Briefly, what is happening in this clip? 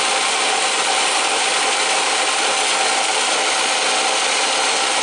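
A Nutribullet and a Ninja Professional 1000-watt countertop blender running together at full speed, blending fruit, kale, frozen blueberries and flaxseed in liquid. The whir is steady.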